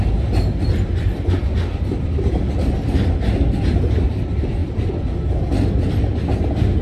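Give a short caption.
Container flat wagons of a freight train rolling past: a steady rumble of steel wheels on the rails with rapid clickety-clack over the rail joints.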